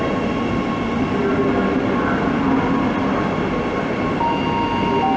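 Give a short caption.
Electric double-deck passenger train, hauled by a Bombardier TRAXX AC locomotive, running along the platform.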